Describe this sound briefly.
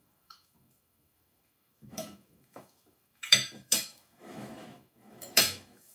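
Metal knife and fork clinking and scraping on a plate while a soft pastry is cut, with a few sharp clinks spread through.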